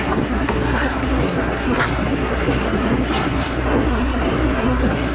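Steady rushing background noise with a low electrical hum and a few faint ticks: the room and recording noise of a lecture hall.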